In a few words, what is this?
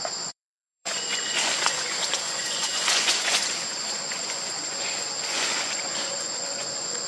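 insects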